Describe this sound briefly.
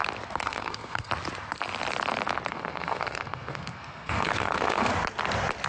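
A glass jar full of orange grains rolling and clunking down concrete steps in a long run of knocks and clinks, broken by several louder crashes. The jar shatters, and its grains spill with a hiss while glass shards clink.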